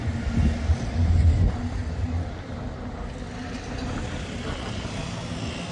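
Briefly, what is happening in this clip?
An electric tram running on its rails.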